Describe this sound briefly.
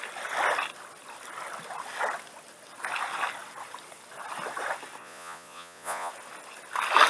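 A person shifting about in a plastic kayak and climbing out onto the shore.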